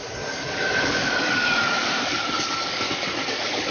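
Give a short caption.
Indian Railways WAP4 electric locomotive passing at speed.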